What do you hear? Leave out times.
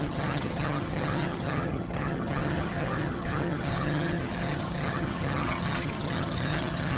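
Gas string trimmer's two-stroke engine running at high revs as it cuts grass. Its pitch rises and falls over and over.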